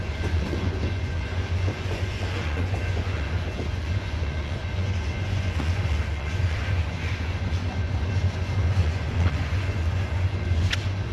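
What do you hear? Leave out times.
CSX coal train's open hopper cars rolling past close by: a steady low rumble with the clickety-clack of wheels over the rail joints.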